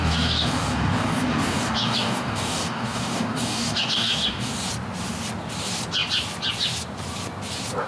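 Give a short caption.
Foam brush dabbing and wiping stain onto a wooden cabinet top.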